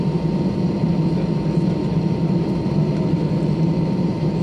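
Cabin noise of an Airbus A320-214 taxiing slowly on the ground, its CFM56 engines at idle: a steady, even hum with a thin steady tone above it.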